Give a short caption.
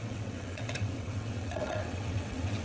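Steady low mechanical whir.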